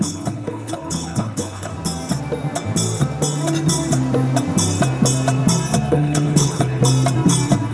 Khuekkhak, Takua Pa District, Phang-nga, Thailand - Great live band at Sarojin with dancers
binaural recording with Olympus